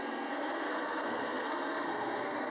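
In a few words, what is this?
model train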